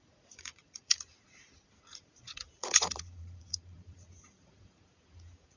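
Small plastic clicks and handling noises from a battery-powered toy train's parts being worked by hand, with one louder snap about three seconds in.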